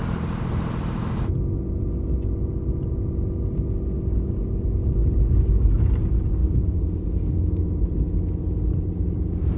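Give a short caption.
Pickup truck carrying a camper, driving on a snowy gravel forest road: first its engine and tyres as it comes past.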